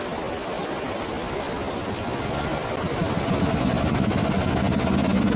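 Stream water rushing, with a motorcycle engine running and growing steadily louder from about halfway through.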